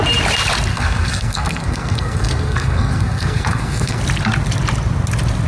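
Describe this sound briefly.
Shallow river water splashing and sloshing as a man wades out carrying a hollow brick eel trap, with water trickling from the brick and a few sharp splashes and steps, over a steady low rumble.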